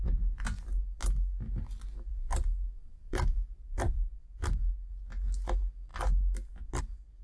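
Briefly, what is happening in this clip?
Homemade no-glue, no-borax slime being worked by hand: it crackles as it is spread out.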